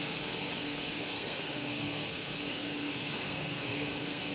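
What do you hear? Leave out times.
A 2000mm cast stretch film machine running in production: a steady, loud machine hiss and hum.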